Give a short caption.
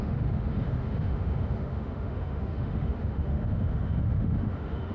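Wind buffeting the microphone: a low, rumbling rush that flickers in strength. A faint steady high tone runs underneath.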